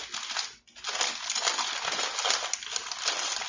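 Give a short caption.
Close, continuous crinkling and rustling from handling.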